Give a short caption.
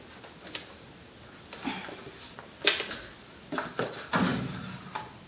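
Irregular plastic clicks and knocks, about a dozen, from handling a 25-watt K&H chick brooder heating plate and fitting its adjustable plastic legs.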